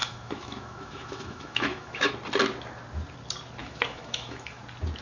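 Eating sounds of chicken wings and fries being eaten: chewing, with scattered short crisp clicks and crunches, a cluster of them about two seconds in.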